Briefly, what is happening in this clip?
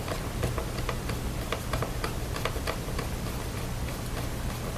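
Small screwdriver working the tiny M.2 retaining screw inside an Intel NUC mini PC.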